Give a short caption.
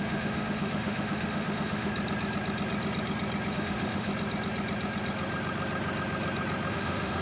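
GM Trailblazer's engine idling roughly with a bad misfire, steady throughout: one cylinder is not firing because of a dead ignition coil.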